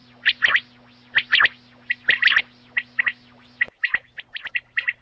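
Common quail calling: sharp, repeated 'whit wit-wit' phrases about once a second, then a run of quicker, softer notes in the second half.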